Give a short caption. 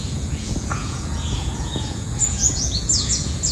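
A bird singing outdoors.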